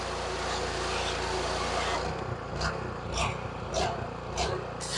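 DeWalt 3400 PSI gas pressure washer running with its spray wand hissing at full pressure. About two seconds in the spray stops and the engine keeps running alone, with four sharp ticks about half a second apart. The spray starts again near the end.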